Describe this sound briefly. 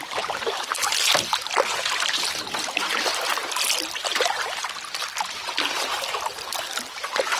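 Water trickling and splashing around a small boat being paddled along, with scattered light clicks and a few sharper knocks.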